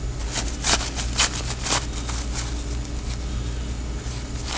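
Thin paper cocktail-napkin layers rustling and crinkling as they are pulled apart, in short scattered crackles, over a steady low hum.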